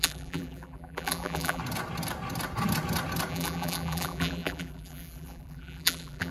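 JUKI LU-2810 triple-feed walking-foot industrial lockstitch machine sewing through layered fabric: a fast, even run of needle strokes starts about half a second in and stops about four and a half seconds in. Two sharp clicks follow near the end.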